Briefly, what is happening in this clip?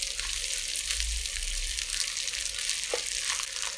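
Fried rice with chicken and egg sizzling in a hot wok as it is stir-fried with a wooden spatula, with scattered sharp clicks and knocks of the spatula against the pan.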